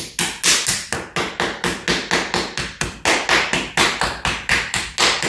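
Qigong self-tapping: one hand patting the other hand and forearm in quick, even slaps, about three a second.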